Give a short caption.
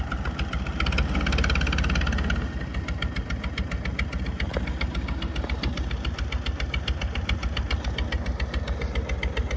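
Massey Ferguson backhoe loader's engine running as the machine is driven.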